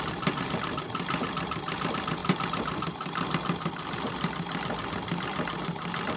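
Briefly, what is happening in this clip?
Sewing machine running steadily while stitching through a quilt, with a rapid even run of needle strokes.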